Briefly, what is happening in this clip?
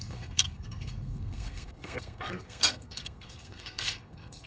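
Scattered metallic clinks and rattles of wrenches, bolts and steel brackets being handled and tightened, in separate bursts of sharp ticks.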